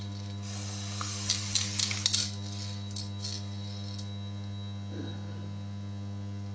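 Stationary magnetic-particle bench magnetizer humming steadily at mains frequency while current passes through the central conductor. From about half a second in, a hiss of spraying in short bursts lasts about two seconds as magnetic particle suspension is sprayed onto the test piece.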